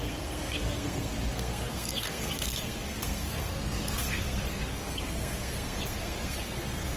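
Outdoor ambience: faint, short bird chirps scattered throughout, over a steady low rumble.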